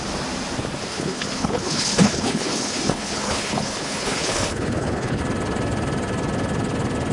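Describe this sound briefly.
Storm wind and breaking seas on a ship's deck.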